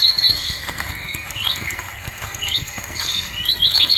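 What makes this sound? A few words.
toy bird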